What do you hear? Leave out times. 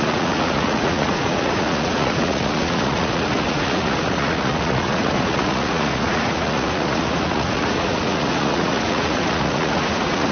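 Military helicopter, a UH-60 Black Hawk, hovering: its rotors and downwash make a steady, loud rushing noise.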